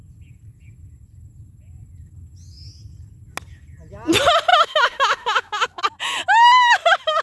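Golf club striking a ball off the tee: one sharp crack about three and a half seconds in, over a faint low rumble and a couple of faint bird chirps. Right after it, a loud high-pitched voice with long held notes that rise and fall takes over for the rest.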